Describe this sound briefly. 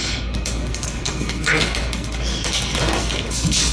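Cardboard being handled: scattered rustles, scrapes and light taps.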